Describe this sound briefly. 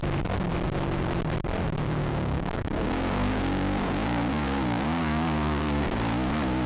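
Motocross bike engine heard from an onboard camera, loud, revving up and dropping back again and again as the rider accelerates and shifts around the dirt track.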